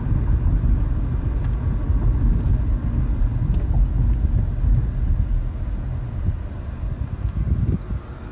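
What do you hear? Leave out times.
Road and drivetrain noise heard inside the cabin of a 2012 Nissan Sentra 2.0 driving at around 30 to 35 mph: a steady low rumble with bumps.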